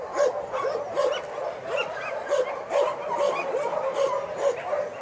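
Several dogs barking and yipping at once, short barks coming several times a second and overlapping.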